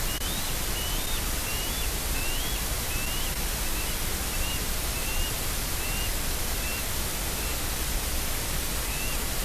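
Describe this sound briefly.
Steady loud hiss from the nest camera's microphone.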